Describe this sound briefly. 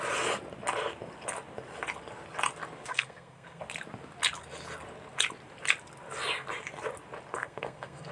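A person eating rice and chicken curry by hand close to the microphone.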